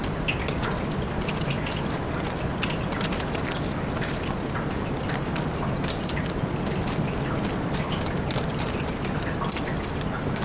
Gabre, France - Melting snow
Melting snow on leaves with wind, Zoom H6